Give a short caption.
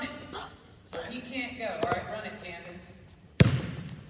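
A basketball bouncing on a hardwood gym floor: several separate thuds.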